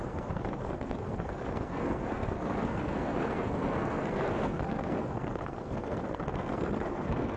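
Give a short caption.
Steady wind rush buffeting the microphone on a moving motorcycle, with the bike's engine running beneath it.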